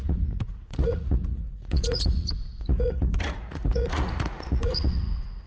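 A basketball being dribbled on a hardwood court, bouncing about once a second and echoing in a large, empty arena hall.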